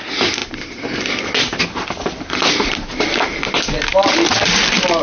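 Plastic-wrapped packs of baby wipes crinkling and rustling as they are carried and set down on a counter, with scattered short knocks. A voice is heard briefly near the end.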